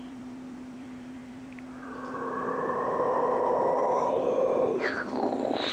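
A dog makes one long, drawn-out vocal sound, like a whining groan or yawn. It swells from about two seconds in and fades out about three seconds later, over a steady low hum.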